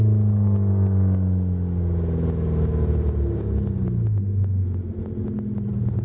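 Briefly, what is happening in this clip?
Volvo red-block four-cylinder engine with a 2.5-inch side-pipe exhaust, heard from inside the car while driving.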